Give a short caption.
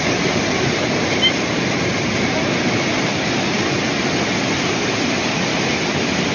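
Water pouring over the edge of a low weir: a steady, even rushing.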